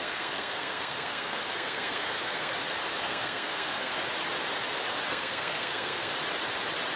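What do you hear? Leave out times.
Heavy rain falling steadily: a dense, even hiss of rain, with now and then a sharper tick of a single drop hitting close by.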